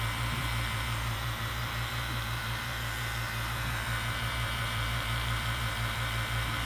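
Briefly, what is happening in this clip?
CPS VPC2SU 2 CFM single-stage 115-volt HVAC vacuum pump running with a steady, even hum, pulling vacuum on a hose that is holding at about 350 microns instead of reaching 200.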